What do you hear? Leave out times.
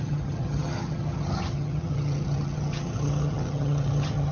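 ATV engines running steadily at a constant pitch as the quads drive through creek water, with the spray and wash of water and a few short sharp clicks.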